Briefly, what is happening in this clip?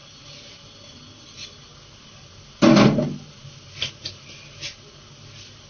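Steel kitchen pots being handled.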